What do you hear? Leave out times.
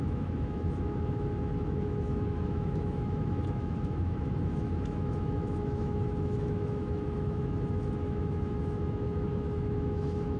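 Airbus A321 cabin noise in flight: a steady rushing drone of airflow and engines with a constant hum tone over it, unchanging throughout.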